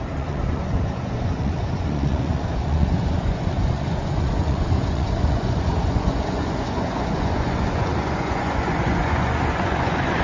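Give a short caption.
Diesel engine of a Scania G360 truck idling steadily, with wind rumbling on the microphone.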